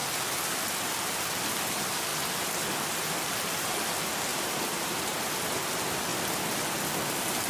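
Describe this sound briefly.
Steady rain falling on open water, a dense, even hiss of drops on the surface.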